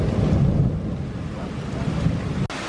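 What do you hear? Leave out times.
Heavy rain pouring onto a wooden deck and the trees around it, a steady hiss with a low rumble underneath.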